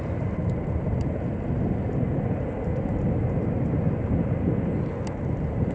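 Steady distant rumble of jet aircraft engines at an airfield, with a faint thin whine over it and an occasional small click.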